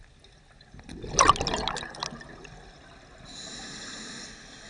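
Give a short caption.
Scuba diver breathing through an open-circuit regulator underwater.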